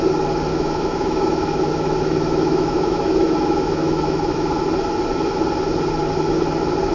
CPU Motor 1
Recorder with Korg contact just like previous reording, but from a different perspective and placing on the CPU.
cm300, korg